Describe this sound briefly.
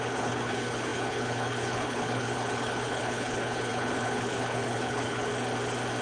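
Film projector running: a loud, steady mechanical whirr with a constant high whine.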